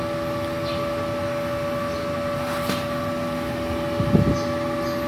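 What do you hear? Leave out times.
MultiPro TIG 200A-SA inverter TIG welder switched on and idling, a steady electrical hum with a few fixed tones.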